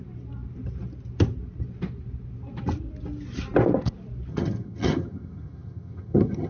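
Irregular knocks, clicks and short rustles of objects being handled, the loudest a sharp knock about three and a half seconds in, over a low steady hum.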